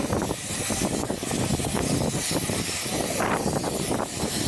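Lampworking bench torch flame hissing steadily, with an uneven low rumble under it.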